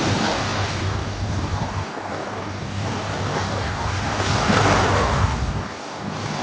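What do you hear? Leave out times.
Small ocean waves lapping and washing up a sandy beach.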